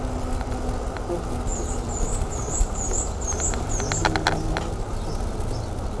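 Wind and road rumble on a camera mounted on a moving bicycle, with a few sharp rattles about four seconds in. A run of about six short high chirps sounds in the middle.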